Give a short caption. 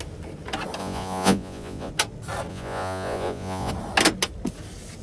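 Sharp clicks and knocks of a truck cab's plastic storage compartment being opened and handled.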